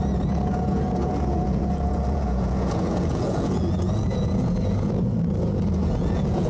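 Twin outboard motors running steadily at low speed in gear, an even low drone.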